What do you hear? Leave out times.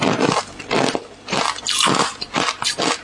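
Hard clear ice being bitten and chewed.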